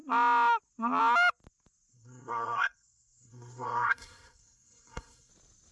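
Canada goose honking from a hand-blown goose call: three loud, close honks in quick succession, then two softer, drawn-out rising calls, and one more honk at the end.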